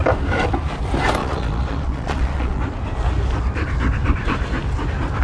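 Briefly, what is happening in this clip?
A dog panting.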